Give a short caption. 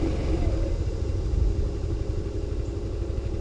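Motorcycle engine at low speed with wind buffeting the microphone, the rush easing as the bike slows.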